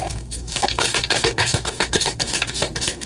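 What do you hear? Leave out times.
A deck of reading cards being shuffled by hand.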